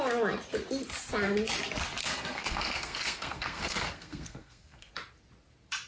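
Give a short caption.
Crinkling of a plastic bag as coconut flakes are poured from it into a small metal measuring cup, a run of crackly rustles. Later a young child's voice.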